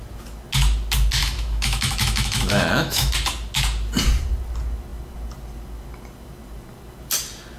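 Typing on a computer keyboard: a quick run of keystrokes from about half a second in until about four and a half seconds in, then one more click near the end.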